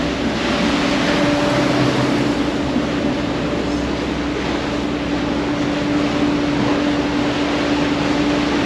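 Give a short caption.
Wooden motorboat moving along a canal: water rushing past the hull and wind buffeting the microphone over a steady engine hum.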